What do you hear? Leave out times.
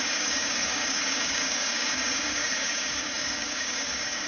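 Wabeco D6000 bench lathe running steadily while a boring bar cuts the bore of a 4140 steel chuck back plate. It makes an even, unbroken whir and hiss.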